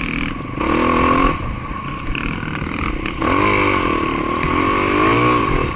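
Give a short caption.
Yamaha dirt bike engine running hard on a rough dirt trail, its revs rising and falling several times as the throttle opens and closes, with the bike clattering over bumps.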